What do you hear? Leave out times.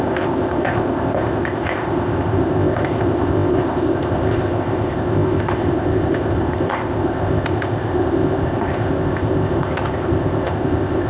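A metal fork clicks and scrapes against a plastic mixing bowl as chicken wings are tossed in barbecue sauce.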